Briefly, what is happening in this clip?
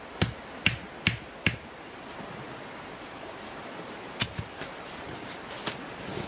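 A machete striking a wooden stake to peg down the corner of a tarp shelter: seven quick, sharp knocks at a steady pace.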